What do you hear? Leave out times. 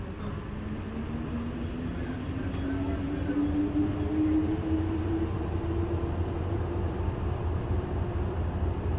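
Santiago Metro NS-93 rubber-tyred train pulling out of a station, heard from inside the car.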